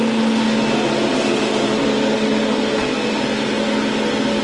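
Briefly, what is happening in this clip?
Breville centrifugal juicer's motor running on high.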